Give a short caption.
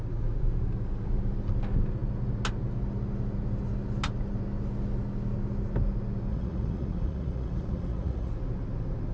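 Interior sound of a 2023 Chevrolet Colorado ZR2 pickup driving at low speed: its 2.7-litre turbocharged four-cylinder engine humming under road and tyre noise, with a scattering of sharp clicks and knocks.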